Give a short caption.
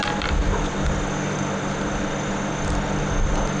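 Steady low machine hum, like a fan, under quiet handling of stink bean pods being slit open with a knife.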